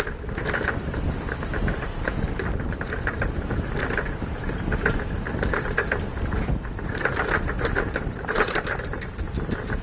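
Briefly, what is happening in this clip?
Ford shuttle bus under way: steady engine and road noise, with frequent short rattles and knocks.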